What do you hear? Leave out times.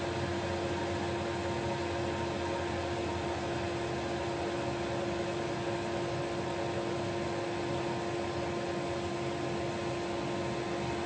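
Miele vacuum cleaner running steadily with a constant whine. Its hose is sealed with a sock onto a bare Electrolux Z87 motor, so the airflow drives the motor's fan and spins the armature while its commutator is skimmed.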